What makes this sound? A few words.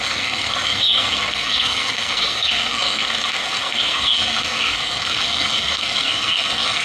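waterfall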